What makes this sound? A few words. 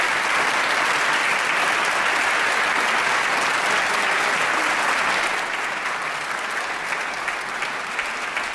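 audience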